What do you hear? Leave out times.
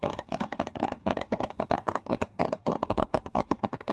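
Toy packaging being torn open and crinkled by hand.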